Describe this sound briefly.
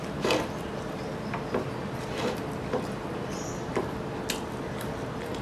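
Eating by hand: scattered sharp clicks and smacks of fingers on a ceramic plate and of chewing, a few at a time, over a steady hum from an electric table fan.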